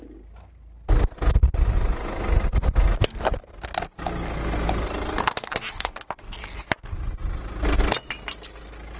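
Car tyre rolling over and crushing small brittle objects: a dense run of cracking and crunching starts about a second in, then clinking and rattling near the end.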